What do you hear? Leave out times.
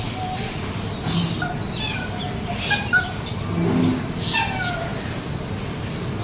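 Kittens mewing now and then, thin high calls, several of which slide down in pitch.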